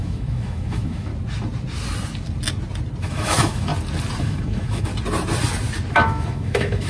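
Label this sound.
hand tools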